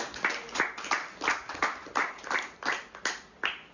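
Hands clapping in a steady rhythm, about three claps a second, stopping shortly before the end.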